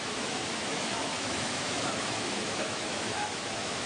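Man-made indoor waterfall, a sheet of water pouring into a shallow pool: a steady, very loud rush of falling water.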